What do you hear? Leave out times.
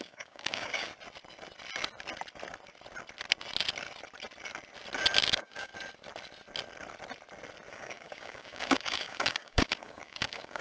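Garage work sounds from an engine-removal teardown, sped up about thirty times: a dense, irregular jumble of short, high-pitched clicks, rattles and crinkles, with nothing low in pitch.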